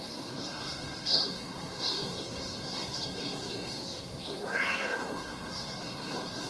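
A cat meows once, about four and a half seconds in: a single call that rises and then falls in pitch. Two short high chirps come earlier, around one and a half seconds in, the first of them the loudest sound.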